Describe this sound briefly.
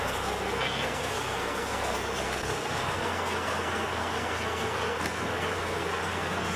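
Farm tractor engine running steadily while it works its front-end loader, the engine speed stepping to a new level a few times.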